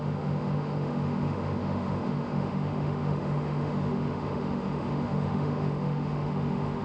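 A Surrey split air conditioner's outdoor unit running in heating mode on R410A: a steady, even hum from the compressor and fan.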